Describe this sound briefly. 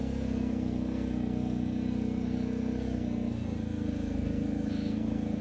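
Kawasaki KFX 700 ATV's V-twin engine running at a steady throttle.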